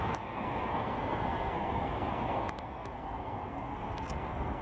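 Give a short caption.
Steady noise of cars passing on a highway, mixed with a CN freight train of double-stacked containers running by behind the highway wall.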